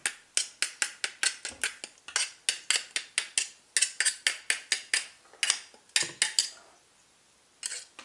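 Metal spoon knocking against a cooking pot while stirring boiling jam: a rapid run of sharp clicks, about five a second, that stops for about a second and then picks up again briefly near the end.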